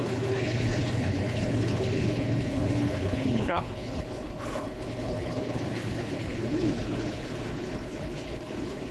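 A steady low mechanical hum, like a running fan or appliance motor, with a faint steady whine above it.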